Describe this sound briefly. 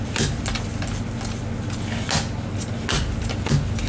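Panini Prizm basketball trading cards being flipped through one at a time by hand, each card snapping against the stack: six sharp clicks at uneven intervals.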